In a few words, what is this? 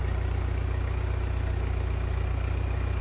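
tractor engine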